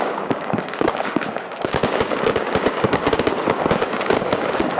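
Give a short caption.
Consumer fireworks going off.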